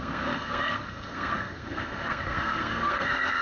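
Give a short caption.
ATV (quad bike) engine running under load on a dirt track.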